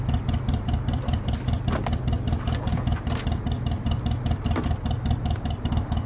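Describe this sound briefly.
Engine idling steadily with an even, rapid beat, with a few light clicks over it.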